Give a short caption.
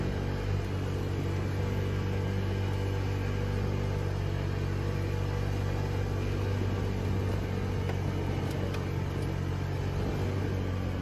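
Side-by-side utility vehicle's engine running at a steady pace while driving along a gravel track, heard from the seat, with a steady low hum and road noise beneath it.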